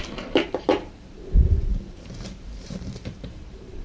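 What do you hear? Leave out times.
Hands handling a small plastic doll and its plastic props: light taps and rustling.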